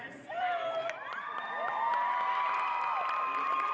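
Audience cheering, with a rising-and-falling whoop, then several long, high-pitched held screams.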